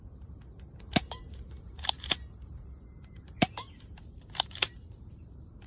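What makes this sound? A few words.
gunshot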